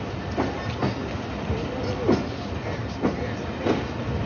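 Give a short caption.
Passenger train coaches running along the track, heard from an open coach door.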